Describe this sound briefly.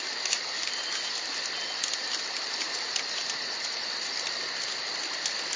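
Night chorus of crickets.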